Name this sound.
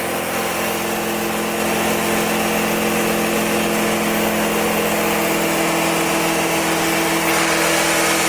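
diesel engine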